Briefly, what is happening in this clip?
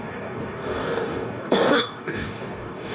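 A woman coughing: a short breath.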